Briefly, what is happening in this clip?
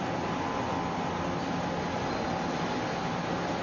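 Mazak 18MS Mark II CNC turning and milling centre running a machining cycle: coolant spraying inside the enclosure over a steady machine hum with a constant whine.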